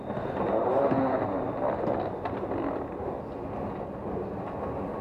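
Metro station din dominated by the rumble of a train at the platform behind the screen doors, with a few sharp clicks mixed in.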